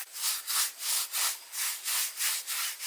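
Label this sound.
hand saw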